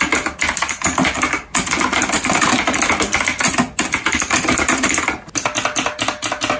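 Fast typing on a Knewkey typewriter-style mechanical keyboard with round keycaps: a dense clatter of key clicks with a few brief pauses, stopping about a second before the end.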